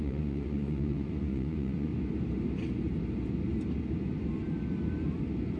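Steady low rumble of an airliner's jet engines at taxi power, heard from inside the passenger cabin, with no rise in pitch or loudness.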